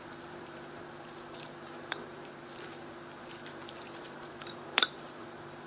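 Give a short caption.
A cat biting and chewing a dry silver vine (matatabi) stick: a few scattered sharp crunches and clicks.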